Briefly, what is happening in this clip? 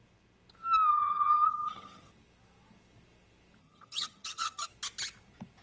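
A person calling a cat with runs of quick mouth clicks.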